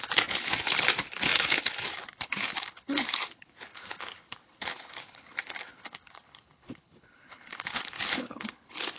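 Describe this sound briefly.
Thin plastic gift bag crinkling and crackling as hands open it and rummage through its contents.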